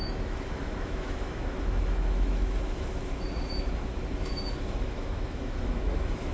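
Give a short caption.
Moving city tour bus heard from on board: steady traffic and engine noise under a low rumble.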